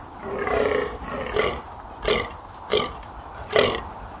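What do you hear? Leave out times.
Fallow deer bucks grunting in the rut.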